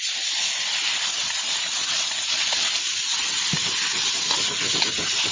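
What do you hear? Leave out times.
Leafy greens and garlic sizzling in oil in a stainless steel wok, stirred with a wooden spatula.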